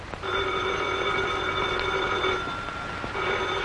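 Telephone bell ringing twice: one ring of about two seconds, a short pause, then the next ring starting near the end.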